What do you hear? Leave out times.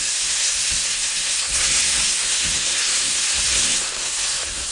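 Beef roast searing in hot oil in a frying pan on high heat.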